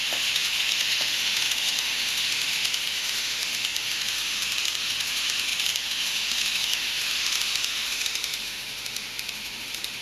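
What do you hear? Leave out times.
N-scale model train running past on the layout track: a steady rushing whirr of small wheels on the rails, with rapid fine clicking over the rail joints.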